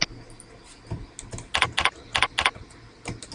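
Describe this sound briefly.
Typing on a computer keyboard in short runs of keystrokes.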